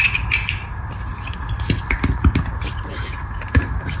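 Light metallic clicks and scrapes of a connecting rod and its rod cap, with bearing shells fitted, being handled and put together: a cluster of clicks in the first second, small ticks after, and one sharper click near the end.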